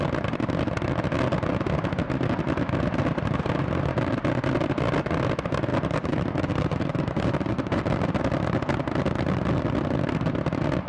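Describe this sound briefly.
Daytime fireworks going off in a continuous dense barrage, the many small reports and crackles running together into one steady, loud din without a pause.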